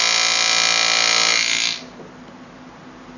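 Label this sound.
pneumatic graver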